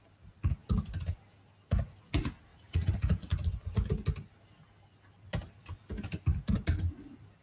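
Computer keyboard typing in four quick runs of keystrokes with short pauses between.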